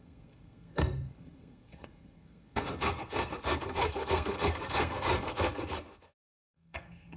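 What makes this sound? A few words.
box grater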